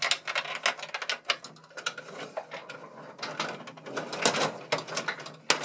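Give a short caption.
Gretzky rod-style table hockey game in fast play: the control rods are pushed, pulled and spun, making a constant plastic clattering and clicking of rods and gears in flurries with short lulls.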